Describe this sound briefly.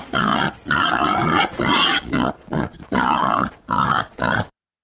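Wild boar grumbling.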